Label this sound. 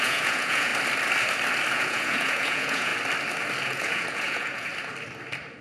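applause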